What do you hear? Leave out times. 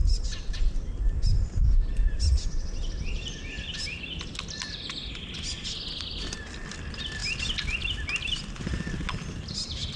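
Several songbirds chirping and singing, with repeated short trills and calls. A few sharp clicks and some low thumps come and go underneath.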